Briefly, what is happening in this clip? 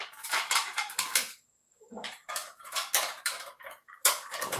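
Thin cut-up tin-can metal strips crinkling, clicking and scraping as they are handled and worked into a steel transmission input drum. The clicks come fast and irregular, in clusters with short gaps, with a couple of low knocks against the drum.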